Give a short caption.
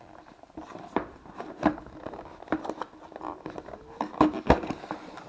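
Cardboard box being opened by hand: the tucked-in lid flap is worked loose and lifted.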